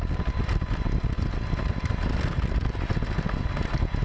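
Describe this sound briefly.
Onboard sound of an Axial Deadbolt 1/10-scale RC crawler driving on a gravel road.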